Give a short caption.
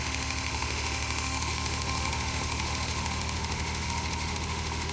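Powertrac Euro tractor's diesel engine running steadily while it drives a wheat thresher, with the thresher churning as bundles of wheat are fed in.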